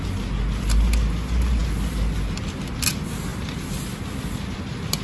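Handling noise from hands working small screws and parts on a robot dog's leg housing: a few sharp clicks and light knocks, the loudest about three seconds in, over a low rumble in the first couple of seconds.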